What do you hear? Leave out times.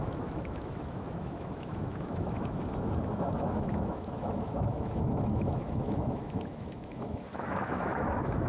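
Thunderstorm: heavy rain with rolling thunder.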